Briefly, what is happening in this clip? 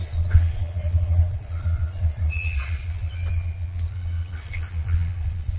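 Low, fluttering rumble of wind on the microphone, with short high bird chirps and whistles in the background.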